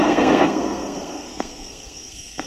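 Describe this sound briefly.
PANABOX spirit box sweeping radio stations.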